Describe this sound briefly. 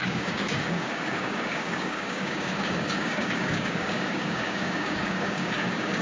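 Hail pelting down in a steady rushing noise, with scattered sharp ticks of hailstones striking close by.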